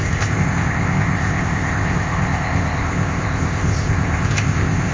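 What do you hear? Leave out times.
Steady engine hum and road noise heard from inside the cab of a vehicle driving along a mountain road.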